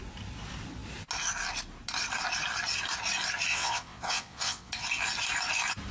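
A metal spoon stirs sour cream and sugar in a ceramic bowl, scraping against the bowl. The scraping starts about one and a half seconds in, comes in stretches with short breaks, and stops shortly before the end.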